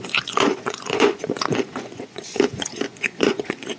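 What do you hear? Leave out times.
Close-miked chewing of a mouthful of crunchy food.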